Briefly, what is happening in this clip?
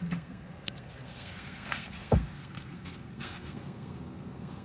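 A pet rabbit moving about at close range: soft scuffs, scrapes and scattered clicks against cardboard and carpet.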